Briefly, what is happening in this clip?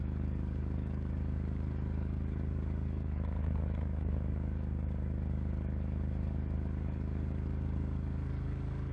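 Ducati Scrambler 1100's air-cooled L-twin engine, fitted with a Termignoni exhaust, running steadily while the bike cruises.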